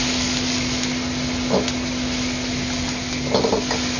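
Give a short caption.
A metal ladle stirring bean sprouts and cabbage in a wok over a gas flame, clanking and scraping on the wok, with steady frying sizzle and a steady hum underneath.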